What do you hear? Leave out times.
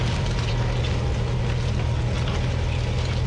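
Kubota M7-153's 6.1-litre four-cylinder diesel engine running at a steady pitch.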